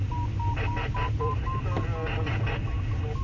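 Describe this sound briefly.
A glider variometer's audio tone slides slowly up and down in pitch, its pitch following the sailplane's climb and sink.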